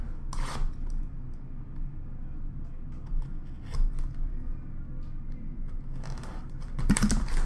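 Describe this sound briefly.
Plastic wrapping torn and crinkled as a sealed box of hockey trading cards and its packs are ripped open.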